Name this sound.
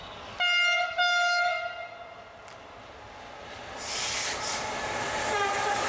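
freight train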